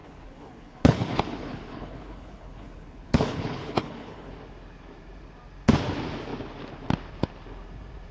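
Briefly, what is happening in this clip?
Aerial firework shells bursting.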